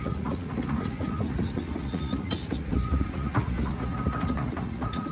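Caterpillar 330 excavator tracking across dirt: its diesel engine runs under a constant clatter of steel tracks, and its travel alarm beeps about once a second.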